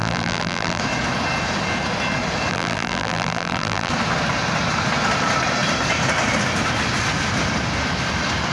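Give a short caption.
Empty coal gondolas of a freight train rolling past, their steel wheels on the rails making a steady, unbroken rumble.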